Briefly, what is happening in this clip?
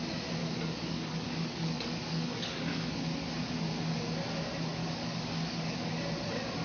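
Rotary aluminium-can filling and seaming machine running with a steady low hum.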